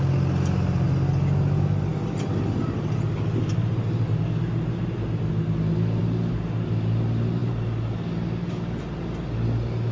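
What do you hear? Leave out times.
Farm tractor diesel engines running under load, their low engine note shifting up and down in pitch as they labour over a rough, rocky track.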